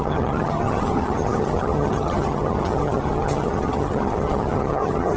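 Steady low background noise of an outdoor waterfront, with a faint click about halfway and two short pitched calls close together near the end.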